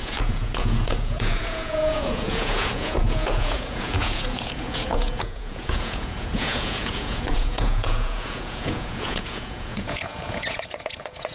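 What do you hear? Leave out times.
Pizza dough being kneaded by hand on a marble board: irregular thuds and slaps as it is pressed, folded and dropped.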